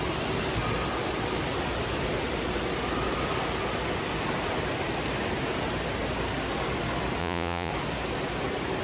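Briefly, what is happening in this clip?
Indoor water park ambience: a steady, even rush of spraying and falling water from splash-pad fountain jets and a water play structure.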